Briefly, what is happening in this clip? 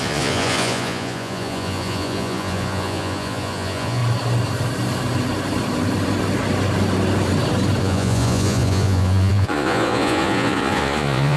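Steady engine hum.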